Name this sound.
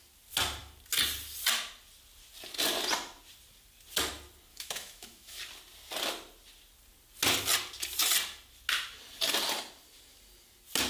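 plastering trowel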